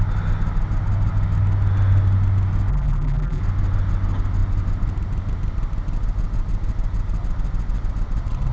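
An engine idling steadily with a low hum; its pitch steps up slightly near the end.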